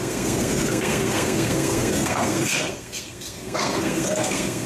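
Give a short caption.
Restaurant wok station at full work: gas wok burners running with a steady rush, metal ladles clanking and scraping against several woks, and food sizzling.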